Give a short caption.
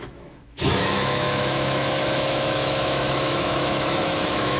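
Drill-driven RIDGID FlexShaft K9-102 drain-cleaning machine running, spinning its cable inside the drain pipe.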